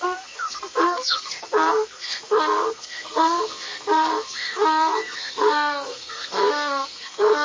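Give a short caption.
Farm poultry calling.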